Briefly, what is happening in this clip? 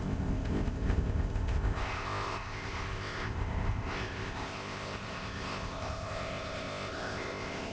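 Spec Miata (Mazda MX-5) four-cylinder engine at racing speed, heard from inside the stripped cockpit with road and wind noise.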